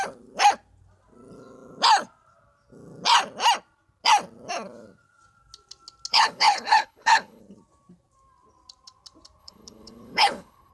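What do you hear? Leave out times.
A puppy barking at a stranger who has come close, in high, sharp yaps.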